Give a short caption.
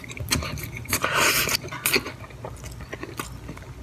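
A man biting into and chewing a slice of pizza close to the microphone, with irregular soft crunches and mouth clicks.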